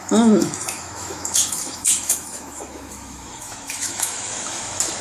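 Close-up eating sounds of fufu with ogbono soup: soft wet squishes and a few sharp mouth clicks. A brief hum of the voice comes just after the start.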